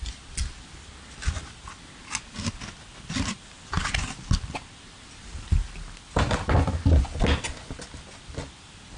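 Handling noise: scattered small clicks, taps and scuffs as a die-cast toy car and its cardboard box are picked up and moved about, busiest and loudest about six to seven seconds in.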